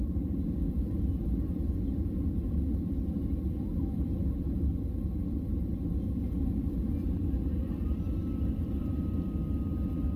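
Steady low rumble of a Boeing 767-300's engines and rushing air, heard inside the passenger cabin as the jet climbs after takeoff.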